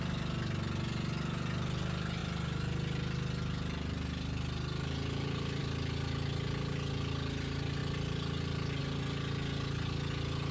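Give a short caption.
Engine of a motorised outrigger boat (bangka) running steadily while under way, loud and close.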